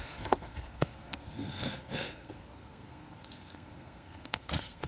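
Handling noise from a handheld camera: scattered clicks and light knocks, with a short hiss about two seconds in.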